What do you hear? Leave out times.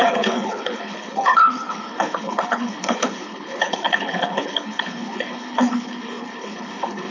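Computer keyboard keystrokes, single keys pressed at irregular intervals in a scattered run of short clicks, as separate lines of text are joined into one paragraph.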